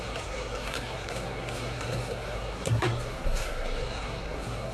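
Trading cards being flipped through by hand: a few soft slides and taps of card on card, one about a second in and a couple around three seconds in, over a steady low hum.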